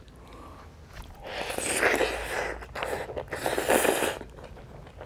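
Two long, wet slurps, each about a second, as cooked snail meat is sucked out of its shell.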